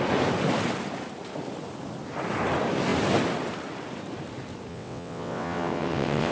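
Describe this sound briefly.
Ocean surf: waves breaking and washing in.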